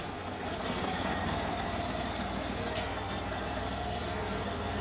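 A heavy engine running steadily, with an even low throb.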